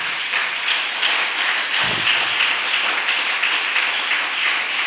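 A congregation clapping their hands together in praise: steady applause of many hands.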